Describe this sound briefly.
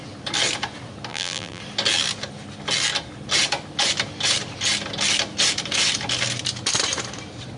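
Hand socket ratchet clicking in short bursts as it is swung back and forth to spin off a rusty nut on the steering knuckle, which is turning freely now that it has broken loose.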